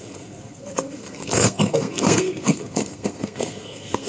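Box cutter blade slicing through the packing tape and shipping label along the seam of a cardboard box. There is a run of sharp scratchy cuts and clicks starting about one and a half seconds in, the loudest just past two seconds.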